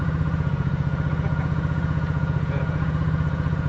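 Coolster ATV-3125XR-8U 125cc single-cylinder four-stroke engine idling steadily, with an even, fast pulse.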